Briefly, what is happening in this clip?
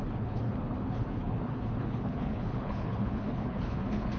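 Steady cabin noise of a Boeing 787-9 airliner in flight, the engine and airflow noise strongest in the low range, with a few faint clicks.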